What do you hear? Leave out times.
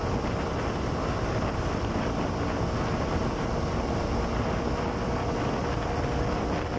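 Motorcycle engine running steadily on the road, with heavy wind noise on the microphone.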